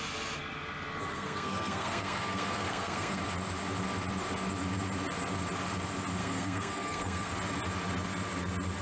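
Water pouring and churning in a flowing-water ultrasonic tank with liquid circulating, over a steady machine hum. About a second in it grows louder and a thin, steady high tone comes in.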